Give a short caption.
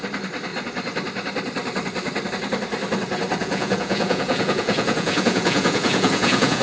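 BR Britannia Class 7MT 4-6-2 steam locomotive 70013 Oliver Cromwell approaching under steam with its support coach. Its sound grows steadily from faint to loud as it draws close.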